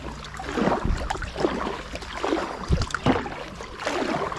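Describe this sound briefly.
Kayak paddle strokes: the blades dip into the water with irregular splashes and drips. A steady low hum runs underneath.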